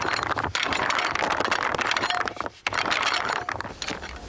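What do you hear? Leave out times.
Loose rock rubble clattering, clinking and scraping as stones are shifted and pried with a hand tool and stepped on, with a few brief pauses.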